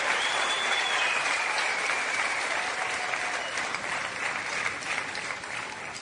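Audience applauding, with a few cheers and whistles gliding above the clapping; the applause fades away gradually toward the end.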